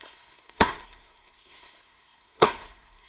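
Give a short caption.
Rinaldi Calabria 700 g axe chopping into a felled log.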